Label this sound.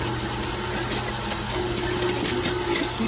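stand mixer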